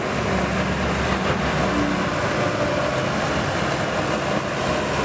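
Steady engine rumble of heavy machinery with a hiss over it, which cuts off suddenly at the end.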